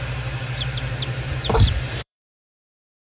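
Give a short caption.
Domestic chickens calling while they forage.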